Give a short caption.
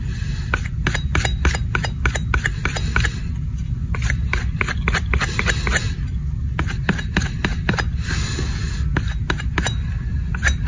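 Knife blade being stroked quickly back and forth on a whetstone, a rapid run of scraping strokes in bursts with short pauses between them.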